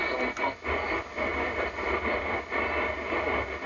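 Medium-wave AM reception on an Audi MMI Basic car radio tuned to about 1404 kHz, then stepped to 1413 kHz. It is mostly noise and static with crackles, a steady high whistle and a low hum, and no clear station.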